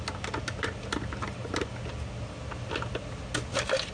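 Screwdriver backing out the screws of a pool pump motor's rear end cover: a string of irregular small ticks and clicks, with a few sharper clicks near the end as the cover is handled.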